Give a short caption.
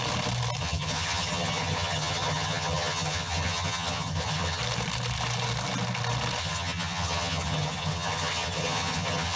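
Hands scrunching and rubbing soapy lather through long wet hair, a steady fine crackling and squishing that runs on without a break.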